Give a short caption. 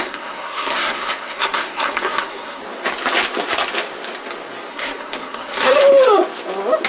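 Four-week-old German Shepherd puppies whining and yelping at play.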